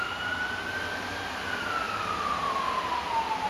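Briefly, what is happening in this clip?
Emergency vehicle siren in a slow wail.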